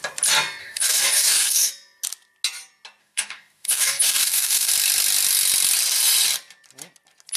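Cordless Milwaukee M12 Fuel impact wrench running in three bursts, the middle one a steady run of about two and a half seconds. It is backing the spring-loaded flange bolts off an exhaust A-pipe.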